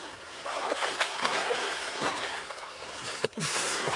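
Water sloshing and splashing as several people wade waist-deep through a river, with a sudden sharp sound about three and a half seconds in.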